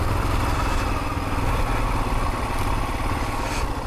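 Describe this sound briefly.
2022 Royal Enfield Himalayan's 411 cc single-cylinder engine running steadily as the bike rides along.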